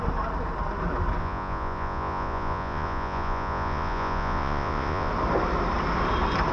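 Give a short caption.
Steady vehicle and engine noise with a low rumble, and faint voices in the background.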